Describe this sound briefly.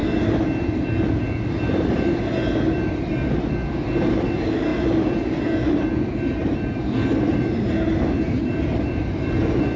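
Double-stack intermodal freight train passing close by: steady loud noise of steel wheels running over the rails, with a faint steady high-pitched ringing underneath.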